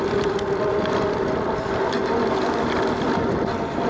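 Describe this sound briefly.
Wind rushing over the microphone of a bicycle riding along a paved path.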